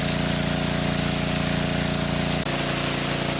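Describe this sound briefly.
Engine of a large water pump running steadily. Its pitch and tone jump abruptly several times.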